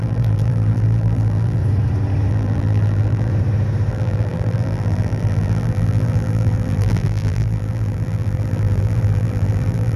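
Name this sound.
truck engine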